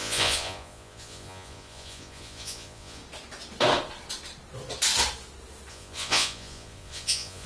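Rifles and gear being handled and set down: about five separate knocks and clunks spread over several seconds, the loudest about four seconds in.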